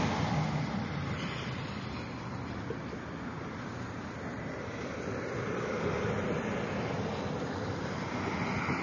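Road traffic passing close by on a multi-lane street: steady tyre and engine noise, easing off in the middle and swelling again near the end as another vehicle approaches.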